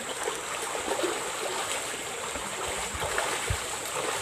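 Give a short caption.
A shallow river flowing steadily, an even rush of running water.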